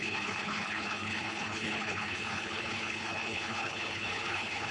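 Philips mixer grinder running at speed, its motor giving a steady high whine as the stainless-steel jar blends mango pieces, milk and ice.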